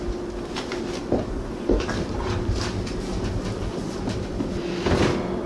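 Casserole dish being put into an electric oven and the oven door shut: a few separate knocks and clacks, then a louder clatter near the end as the door closes, over a steady low hum.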